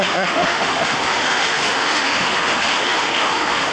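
An audience applauding, a dense, steady patter of clapping, with a voice heard briefly at the start.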